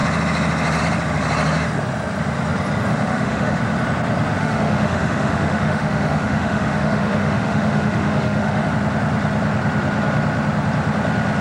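John Deere pro stock pulling tractor's turbocharged diesel engine idling steadily at low revs, hitched and waiting at the start of a pull; some higher-pitched noise drops away about one and a half seconds in.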